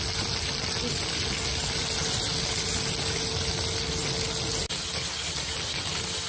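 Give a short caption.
Chicken thighs frying in oil on a flat-top griddle, sizzling steadily.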